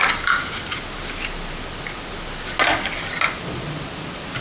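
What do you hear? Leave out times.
Large plastic Mega Bloks First Builders blocks being handled, set down and snapped together: irregular hollow clicks and clacks.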